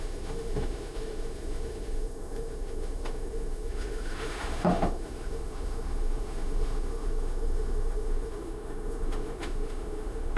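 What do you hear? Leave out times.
Water running from a handheld shower head into a plastic basin and over a wet poodle's coat, steady throughout, with a few short sharp splashes scattered through it.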